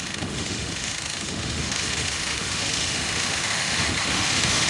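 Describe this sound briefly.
Horse-drawn reaper cutting standing corn: the continuous clatter of its cutter bar and gearing, growing steadily louder as it comes near.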